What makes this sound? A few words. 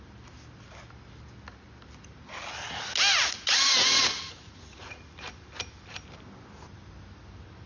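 drill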